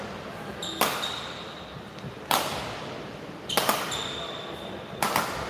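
Badminton rally: rackets strike the shuttlecock about every second and a half, each hit echoing in the large hall, with shoes squeaking on the court between shots.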